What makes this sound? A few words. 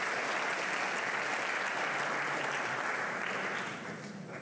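applause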